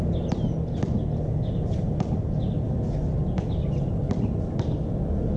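A basketball bouncing and hitting the court now and then, as irregular sharp knocks, over a steady low rumble with a few short high chirps.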